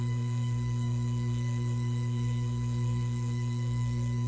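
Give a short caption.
Steady electrical mains hum: a low drone with a thin buzz of higher overtones above it.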